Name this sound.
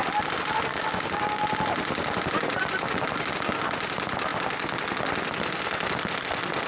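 paintball marker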